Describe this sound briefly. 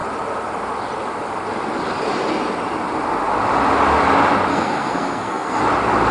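ChME3 diesel shunting locomotive running as it approaches.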